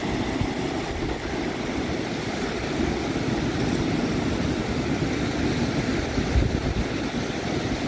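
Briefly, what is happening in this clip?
Sea surf breaking and washing over rocks along the shore: a steady rushing of waves with a low rumble underneath.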